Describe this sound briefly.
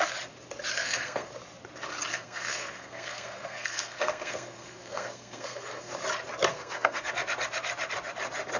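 Wire whisk beating thin crepe batter in a metal bowl: wet slapping of the batter and the wires ticking against the bowl.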